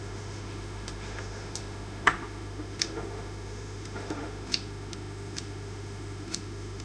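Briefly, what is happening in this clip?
Knife cutting short pieces from a thin green twig, heard as a string of sharp, separate clicks and snaps.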